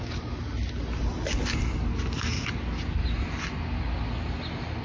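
Outdoor ambience with a steady low rumble of wind on a phone microphone and a few faint short ticks.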